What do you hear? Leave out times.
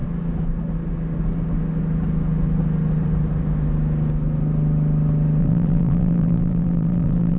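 Turbocharged Datsun 280Z L28 straight-six running through an open 3-inch exhaust, holding a steady engine note while cruising.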